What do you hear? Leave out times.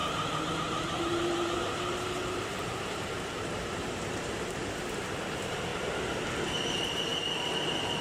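South Western Railway electric multiple unit running along the platform and away, with high-pitched whines that come and go over its running noise.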